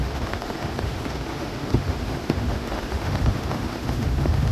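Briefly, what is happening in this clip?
Rain falling steadily on trees and undergrowth, an even hiss with scattered close drops ticking.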